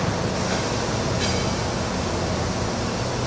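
GE ET44AC diesel-electric freight locomotives passing slowly, their V12 diesel engines running with a steady low drone. A brief hiss near the start, and a faint click about a second in.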